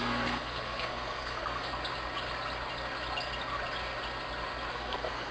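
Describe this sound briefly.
Aquarium air pumps humming while their air diffusers and the tank's filters keep up a steady bubbling and splashing of water.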